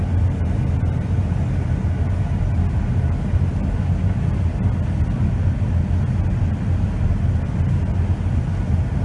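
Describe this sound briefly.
John Deere S690 combine running steadily while harvesting wheat: a constant low rumble with a faint steady hum above it.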